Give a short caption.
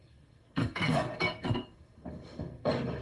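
Kitchenware clatter as a cooking pot, a metal ladle and glass canning jars are handled.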